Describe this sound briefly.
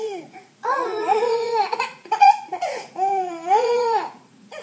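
A baby laughing hard in repeated bouts of high-pitched peals, with brief pauses for breath between them.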